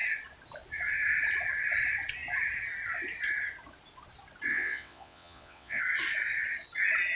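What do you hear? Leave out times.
A bird chirping over and over in quick runs of short notes, over a steady, thin, high whine.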